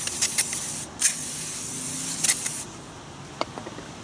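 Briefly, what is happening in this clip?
Aerosol brake cleaner hissing as it is sprayed onto a new brake rotor.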